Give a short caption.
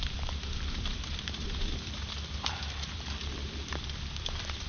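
Low rumble of wind on the microphone, with scattered light ticks and crackles.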